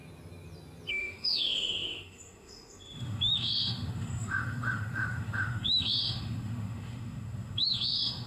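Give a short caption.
A chickadee calling its buzzy 'chick-a-dee-dee-dee' over a hissy recording.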